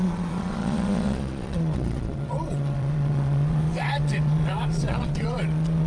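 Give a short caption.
Honda Civic four-cylinder engine, breathing through a jerry-rigged open air intake, pulling up a hill as heard inside the cabin.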